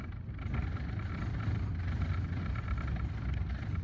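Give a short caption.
Portland Aerial Tram cabin in motion.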